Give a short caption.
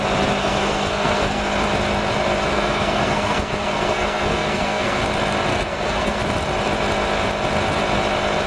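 Kawasaki Ninja 650's parallel-twin engine running steadily at motorway speed, with wind and road noise.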